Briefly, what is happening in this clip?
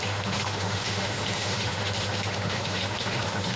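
Chicken and potato curry sizzling and bubbling in a metal pan, with steady fine crackling and popping over a low steady hum.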